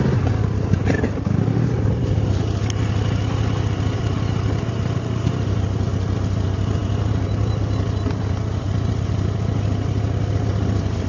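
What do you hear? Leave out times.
A vehicle engine running steadily, an even low hum.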